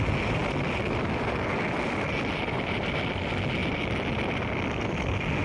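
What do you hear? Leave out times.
Steady wind rush on the microphone mixed with road and engine noise from a vehicle travelling at speed on a highway.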